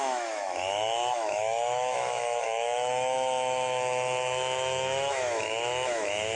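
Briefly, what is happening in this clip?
Large two-stroke 070 chainsaw running at high revs as it rips a mahogany log lengthwise.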